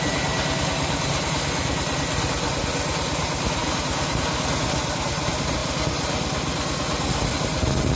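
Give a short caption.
Home-built bandsaw mill running steadily and ripping a plank lengthwise.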